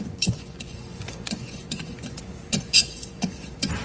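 Irregular metallic clinks and taps, a dozen or so sharp clicks, from a steel tool and loose bolt hardware knocking against a porcelain-coated exhaust manifold's flange.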